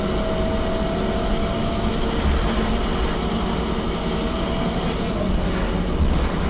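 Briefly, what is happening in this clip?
Cabin noise of a moving Scania K230UB city bus: its five-cylinder diesel engine and drivetrain running with a steady drone and a whine that slides a little in pitch.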